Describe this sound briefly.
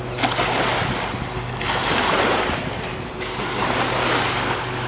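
Wind buffeting the microphone over small waves lapping on a sandy shore, with a steady low hum underneath.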